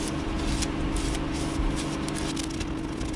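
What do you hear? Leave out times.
Laguna 18|36 wood lathe running steadily with a laburnum vase turning on it.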